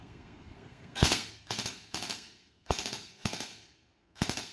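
Airsoft HK MP5K clone firing short fully automatic bursts: about seven quick bursts of rapid cracks, starting about a second in.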